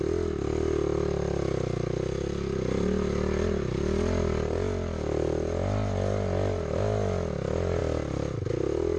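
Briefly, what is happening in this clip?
Two-stroke dirt bike engine running hard, its revs rising and falling again and again as it is ridden along a rutted dirt trail.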